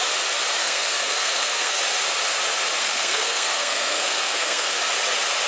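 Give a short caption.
Two hand-held tube fireworks (tezutsu hanabi) spraying fountains of sparks with a steady, loud hiss.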